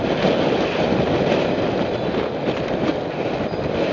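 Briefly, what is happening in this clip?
Steady rush of wind on the microphone and tyre noise from a bicycle riding along a paved path, with no speech.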